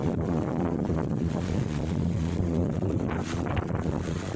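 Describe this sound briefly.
Wind buffeting the microphone as a steady, gusting low rumble, with sea surf breaking beneath it.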